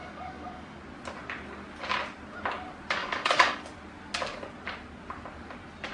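Hands rubbing and scrubbing the skin of a raw plucked chicken, a run of short rustling, scraping strokes that bunch together and are loudest about halfway through.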